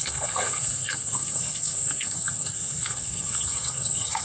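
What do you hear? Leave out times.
Water sloshing and splashing as a person wades and swims through a stream.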